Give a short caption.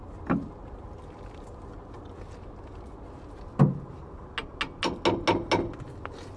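New brake pads being fitted into the caliper bracket of a Lada Zhiguli front brake: a few single metallic knocks.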